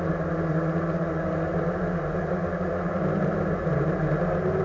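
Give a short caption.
Blade 350 QX2 quadcopter's four motors and propellers buzzing steadily, heard from the camera on board.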